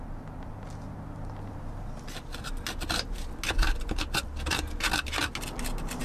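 Screwdriver scraping and clicking against the crusty corrosion deposits inside a corroded engine cylinder. About two seconds in it starts a rapid, irregular run of sharp scratches and clicks.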